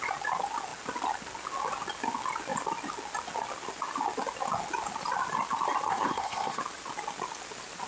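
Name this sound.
rain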